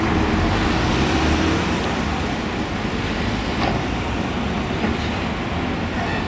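Alstom Citadis 402 tram moving at low speed through a street-level stop, its quiet running over steady urban traffic noise. A faint low hum stops about one and a half seconds in, and there is a small click about three and a half seconds in.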